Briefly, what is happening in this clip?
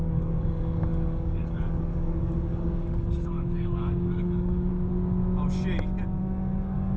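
Honda Civic Type R FN2's 2.0-litre K20 i-VTEC four-cylinder engine heard from inside the cabin at track speed, its note slowly rising as it pulls.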